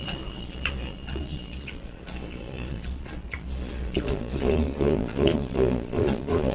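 Fingers working rice on a steel plate, with soft clicks and taps of fingertips against the metal and some chewing. A thin high tone sounds for about two seconds near the start. In the second half a run of short pitched calls, about three a second, is the loudest thing.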